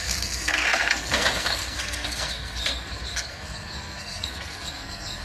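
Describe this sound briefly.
Doosan DX140W wheeled excavator running steadily as it digs and loads a dump truck.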